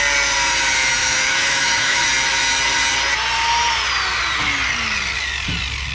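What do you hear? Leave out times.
Angle grinder with a cutting disc cutting steel angle bar.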